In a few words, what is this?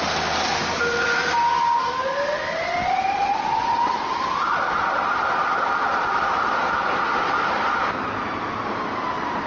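fire engine siren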